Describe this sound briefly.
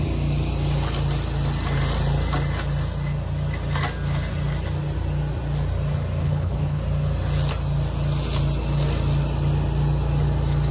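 Beavertech brush mulcher's self-contained Honda 20 hp engine running steadily at working speed while its cutting head grinds brush.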